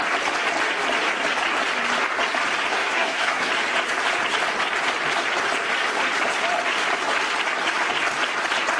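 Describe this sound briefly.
Audience applauding steadily and at length, a dense, even clapping.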